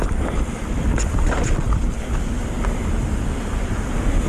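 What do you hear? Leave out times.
Wind buffeting the microphone on a mountain bike riding fast down a wet, rooty downhill trail, with the bike and tyres rattling over roots and rocks and a few sharper knocks from hard hits.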